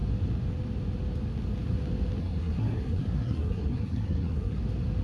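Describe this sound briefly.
Cabin noise inside an Airbus A320: a loud, steady low rumble of engines and airflow with a constant hum.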